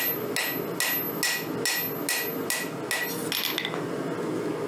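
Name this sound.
hammer on anvil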